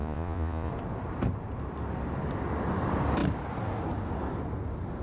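An SUV's car door shuts with a thud about three and a half seconds in, after a lighter knock about one and a half seconds in, over a steady low hum.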